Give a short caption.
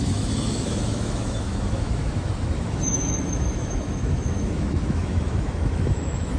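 Road traffic in a slow jam: a steady low rumble of idling and creeping car engines on a wet road.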